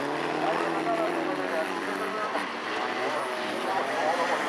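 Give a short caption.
Several folkrace cars racing on a gravel track, their engines revving up and down as they accelerate and shift gears.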